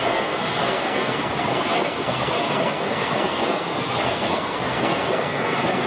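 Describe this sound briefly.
Container wagons of a freight train passing close by, the wheels clattering over rail joints in a quick, even rhythm.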